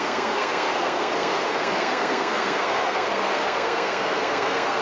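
New York City subway train running at speed through a station, heard from inside the car: a steady, loud rush of wheel and track noise with a faint hum underneath.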